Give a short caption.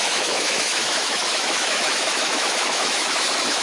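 A long string of firecrackers going off in a continuous rapid crackle.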